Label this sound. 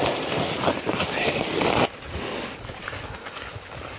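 crack and rustling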